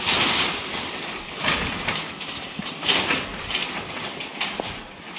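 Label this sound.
hog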